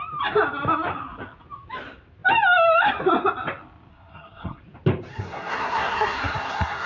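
A woman's exaggerated wailing cries in rising and falling phrases, then a single sharp thump about four and a half seconds in as she drops onto a wooden bench, after which a steady rushing noise takes over.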